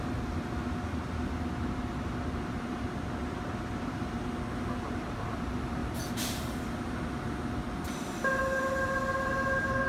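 Seoul Metro Line 1 VVVF electric train standing at the platform with its doors open, its onboard equipment humming steadily. A short hiss of compressed air comes about five and a half seconds in. About two seconds later a steady door-closing warning tone starts and keeps sounding as the doors close.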